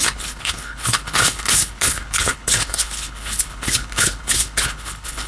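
A deck of oracle cards shuffled by hand: a quick, uneven run of soft card slaps and flicks, about four or five a second.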